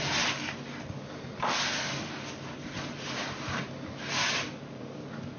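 Fingertips working crumbly sablé dough of butter, sugar and flour against a plastic bowl: a soft rubbing and scraping rustle, with three louder swishes spread through it.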